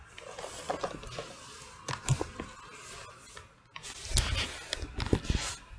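Handling noise close to the microphone: rustling and scraping with scattered sharp clicks and knocks, the loudest a few clicks around two and four and a half seconds in.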